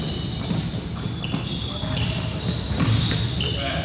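Basketballs bouncing on a hardwood gym floor during dribbling, with short high sneaker squeaks and children's voices in the background.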